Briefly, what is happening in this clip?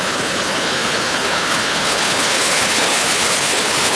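Ocean surf breaking and washing up on a sandy beach: a loud, steady rush of water that starts abruptly.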